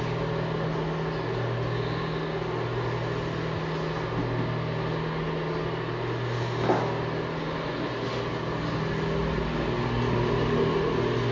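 Steady low mechanical hum with a few held tones, with a single click about six and a half seconds in.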